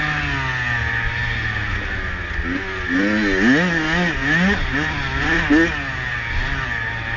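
Small motorbike engine running and revving up and down repeatedly, its pitch rising and falling in quick waves, with the most back-and-forth revving in the second half.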